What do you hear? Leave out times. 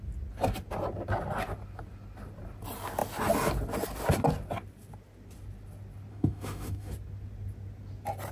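Cardboard and plastic packaging of a headphone box being handled and opened: intermittent bouts of scraping, rubbing and tearing.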